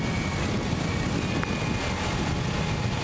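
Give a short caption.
Harley-Davidson V-twin motorcycle engine running steadily at cruising speed, with a constant rush of wind and road noise.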